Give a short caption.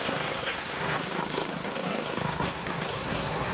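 Road-works machinery.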